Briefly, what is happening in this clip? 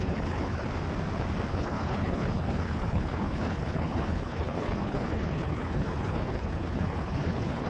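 Single-engine light propeller aircraft in flight: a steady drone of engine and propeller mixed with heavy wind rush over a camera mounted outside the airframe.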